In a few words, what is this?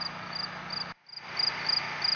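cricket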